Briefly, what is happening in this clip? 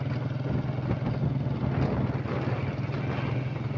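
Motor vehicle engine running steadily, a constant low drone with a noisy hiss over it.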